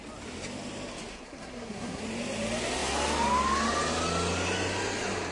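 A vehicle accelerating past. A low engine rumble swells to its loudest about halfway through, while a whine rises steadily in pitch over about three seconds.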